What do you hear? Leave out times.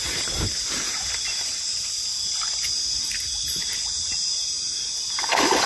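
Night insects, crickets, trilling steadily.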